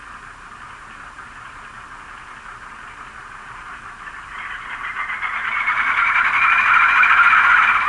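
Model GE U20C locomotive's ESU LokSound Select sound decoder playing a GE FDL diesel engine sound through its small onboard speaker. The engine sound runs steadily, swells louder about halfway through, and eases back near the end.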